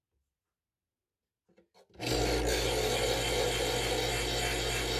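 Electric knife sharpener starting up about two seconds in. Its motor hums steadily while a small kitchen knife's steel blade is drawn through the grinding slot, making a loud, continuous rasping grind as the dull blade is sharpened.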